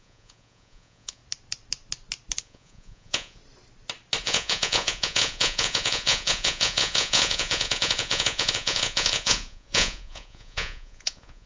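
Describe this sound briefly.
Plastic glow sticks clicking and clattering on a hard surface: a few sharp knocks.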